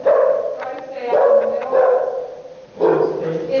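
A young bearded collie barking four times in short, sharp barks, spaced about a second apart.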